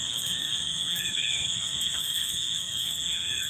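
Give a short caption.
Insects droning steadily at two high pitches, with a few faint short chirps.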